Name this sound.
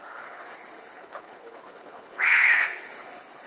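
crow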